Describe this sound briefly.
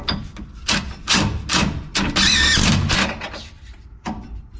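Cordless impact wrench with a long socket extension running in repeated short bursts, rattling as it runs nuts down on the front suspension of a Ford Transit.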